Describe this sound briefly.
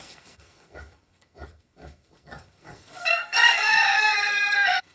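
Soft footsteps in straw.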